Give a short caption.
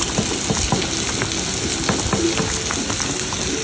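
Rice with zucchini bubbling and sizzling in green sauce in a frying pan over a gas burner, with small pops and crackles, while a spatula stirs through it.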